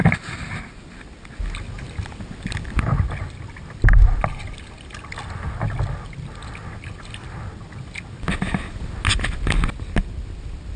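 Kayak being paddled: paddle blades dipping and splashing in the water beside the plastic hull, with several sharp knocks. The loudest knock comes about four seconds in.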